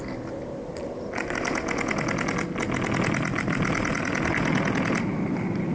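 Paintball marker firing a rapid, even stream of shots, many a second, starting about a second in and stopping abruptly near the end.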